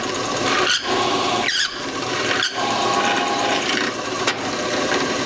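A drill press boring a 1/2 inch hole into a hardwood block, the bit cutting with a steady whine from the machine under the noise of the cut. The sound breaks off briefly a few times in the first three seconds, then runs on unbroken.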